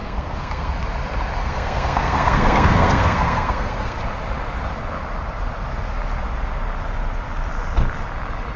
Soundscapes > Urban
Warsaw-East International Railway Station - North side - Main city bus terminal.
Tascam DR680 Mk2 and two Audio-Technica U851
Traffic, Transport, Bus, Street